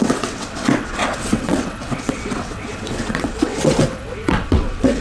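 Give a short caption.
A cardboard shipping case being handled and opened, and shrink-wrapped trading-card hobby boxes set down and stacked on a table. It is a string of separate knocks and taps with some cardboard rustling.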